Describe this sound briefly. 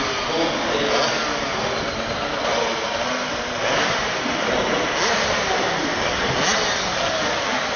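Several racing motorcycles passing on the circuit, their engines revving, the pitch rising and falling as each one goes by. A few short sharp knocks stand out now and then.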